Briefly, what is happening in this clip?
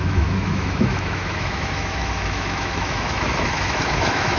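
Double-decker highway coach's diesel engine idling as a low steady hum.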